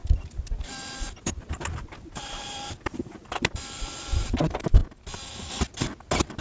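Aluminium e-bike battery case being handled and fitted together: several scraping slides of metal against metal, half a second to a second each, with clicks and knocks in between.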